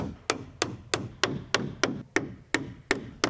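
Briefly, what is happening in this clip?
Hammer driving nails into wooden trim boards.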